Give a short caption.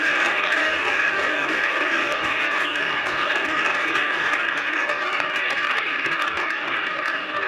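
Large crowd applauding in a hall.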